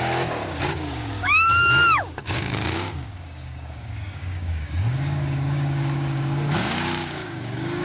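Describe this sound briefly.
Lifted Chevy mud truck's engine revving up.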